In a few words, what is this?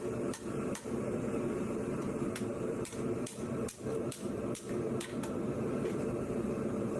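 hammer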